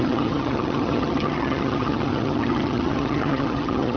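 Small fishing boat's motor running steadily, with a low hum under wind noise on the microphone and a few faint ticks.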